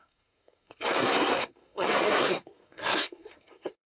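Three loud slurps of ramen noodles out of budae-jjigae (Korean army stew) as a mouthful is sucked in, the last one shorter, with a few faint mouth clicks between.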